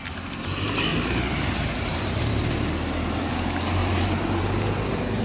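Road traffic: a passing motor vehicle's engine and tyre noise swells up about half a second in and holds steady before easing near the end, with a sharp click at the very end.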